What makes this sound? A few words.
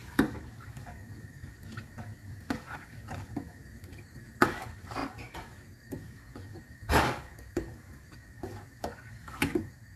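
ladle and pot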